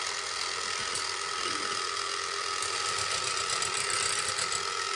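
Electric hand mixer running on low speed, its twin beaters whisking raw egg whites in a stainless-steel pot, with a steady motor whine.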